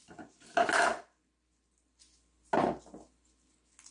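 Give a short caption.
Avocado halves and knife handled on a wooden cutting board: scattered light knocks and clatter.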